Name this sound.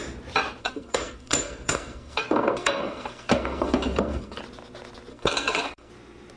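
awl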